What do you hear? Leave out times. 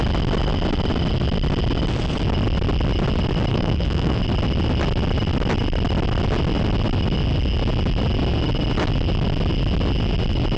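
Loud, steady rushing noise with faint steady high tones, carried on the analogue FPV video link's audio.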